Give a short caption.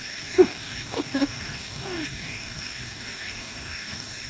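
Insects trilling in the woods: a steady, high-pitched drone that goes on without a break.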